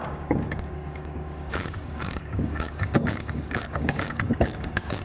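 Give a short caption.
Metal mounting hardware clicking and rattling in quick irregular runs as an LED light bar is fastened onto a magnetic mount bracket by hand.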